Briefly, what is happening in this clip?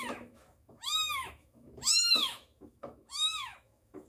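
Newborn kittens mewing over and over.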